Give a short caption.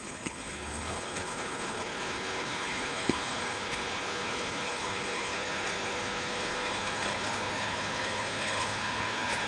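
A motor running with a steady pitched hum.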